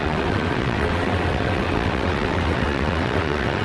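Steady, even rushing drone with a low hum: the background noise of a large railway station hall, its ventilation and machinery running.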